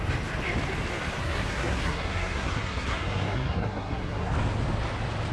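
Wind buffeting the microphone and water rushing against an inflatable tube being towed at speed, with a steady low hum underneath.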